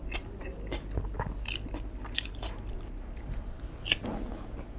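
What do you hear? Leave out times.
Close-miked eating of a toasted chicken club sandwich dipped in sauce: bites and steady chewing full of sharp, irregular mouth clicks and crunches.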